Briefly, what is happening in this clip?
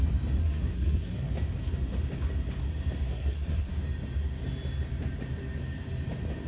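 Freight cars rolling past.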